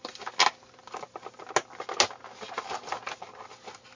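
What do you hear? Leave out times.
Cardboard box and clear plastic clamshell packaging being handled and opened: rustling, crinkling plastic and scattered small clicks.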